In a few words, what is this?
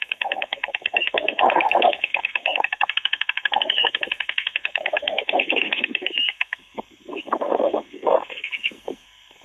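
white stork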